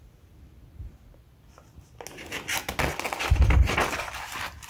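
A paper page of a picture book being turned by hand: a soft rustle lasting about three seconds, with a low thump about three and a half seconds in.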